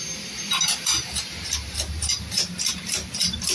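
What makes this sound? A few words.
metal tools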